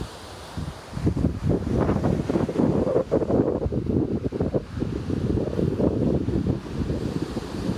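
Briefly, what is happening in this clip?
Wind buffeting the phone's microphone in uneven gusts, over the hiss of ocean surf breaking on the beach.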